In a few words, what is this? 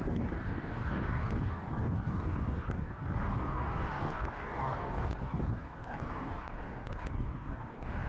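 road traffic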